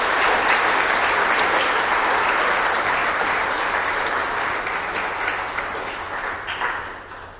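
Church congregation applauding, the clapping dying away over the last couple of seconds.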